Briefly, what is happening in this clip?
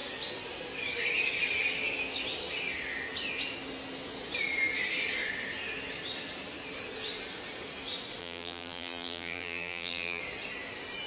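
Several birds calling over a steady background hiss.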